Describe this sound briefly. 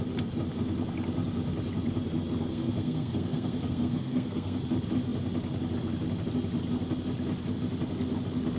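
Small boat's outboard motor running steadily at low speed.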